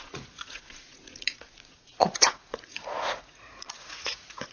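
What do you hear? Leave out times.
Close-miked ASMR chewing and biting of dakbokkeumtang, spicy braised chicken with beef small and large intestines (gopchang and daechang): wet mouth sounds made of many short clicks.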